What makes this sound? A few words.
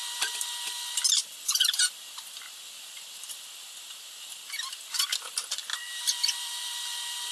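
saucepan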